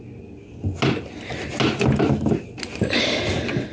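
Metal clicks and clatter of a hand grease gun's coupler being pushed onto the grease fitting of a drive-shaft U-joint and the gun being worked, with a short hissing noise near the end.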